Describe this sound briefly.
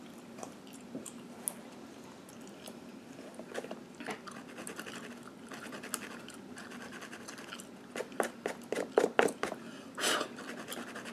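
Gum chewed and smacked close to the microphone: a steady run of wet clicks and pops.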